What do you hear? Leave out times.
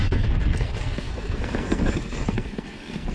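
Mountain bike rattling and clattering down a rocky trail, its tyres knocking over stones, with a heavy low rumble.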